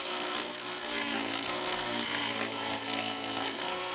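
Built-in air compressor of a LokiThor AW401 jump starter running steadily.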